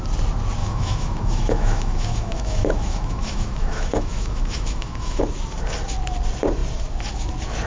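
Bamboo knitting needles clicking lightly as stitches are purled in bulky wool yarn: five soft taps about a second apart, over faint room tone.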